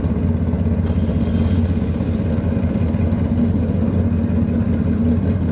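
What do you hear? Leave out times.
Pontiac Firebird drag car's engine idling with a loud, lumpy rumble.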